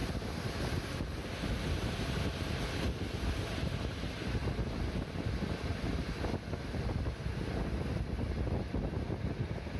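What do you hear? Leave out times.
Wind buffeting the microphone at the open window of a moving passenger train, over the steady running noise of the train.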